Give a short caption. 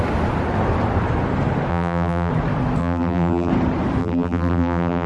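Steady city street traffic noise: road vehicles running nearby, with a low engine drone under the hiss of traffic.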